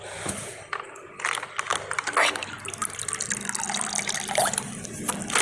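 Water splashing in a plastic tub and spilling over its rim onto grass, with several sharp splashes, the loudest about two seconds in.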